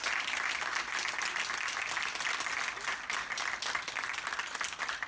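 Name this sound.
applause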